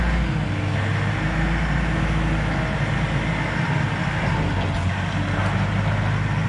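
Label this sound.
tractor engine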